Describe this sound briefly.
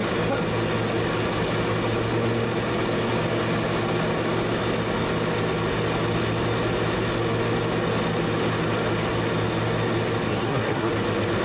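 Honda Prelude race car's engine heard from inside the cabin, running steadily at an even, moderate pitch with a constant hiss of road and wind noise: the car is cruising at reduced pace behind the safety car.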